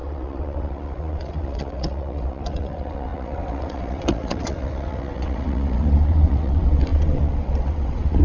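Electric sliding sunroof of a 1991 Mercedes-Benz 300TE motoring closed, heard from inside the cabin: a steady low hum that grows louder about five and a half seconds in, with scattered clicks and knocks.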